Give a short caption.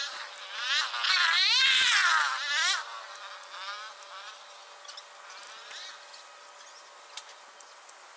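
A flying insect buzzing close past the microphone.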